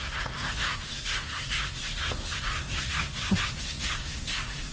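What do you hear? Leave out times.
Rhythmic scrubbing of an elephant's hide during its bath: a rough scrubber is rubbed back and forth in steady, repeated strokes.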